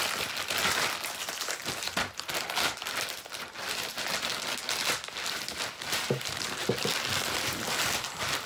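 Plastic packaging (a clear sleeve and bubble wrap) crinkling and rustling in a continuous crackle as it is pulled off and handled around a new fishing rod.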